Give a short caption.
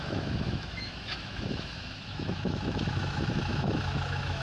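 John Deere tractor's diesel engine idling steadily.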